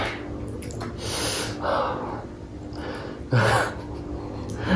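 A person breathing audibly, several breaths about half a second long, with one short louder breath or vocal sound about three and a half seconds in.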